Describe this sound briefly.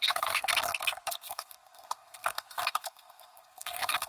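Computer keyboard typing and mouse clicking, sped up in a fast-forwarded recording, so the keystrokes run together into irregular bursts of rapid clicks with short pauses between.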